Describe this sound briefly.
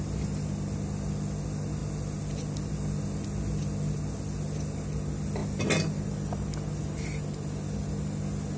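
Steady low mechanical hum, as of a small motor or mains-powered appliance running.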